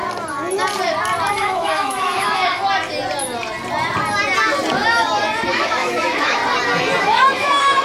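A roomful of children talking and calling out at once: a steady hubbub of many overlapping young voices.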